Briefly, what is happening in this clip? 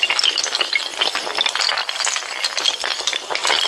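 A long chain of dominoes or tiles toppling.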